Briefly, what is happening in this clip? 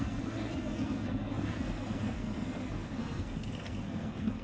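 Steady engine hum and road and wind noise heard from inside a moving bus on a highway.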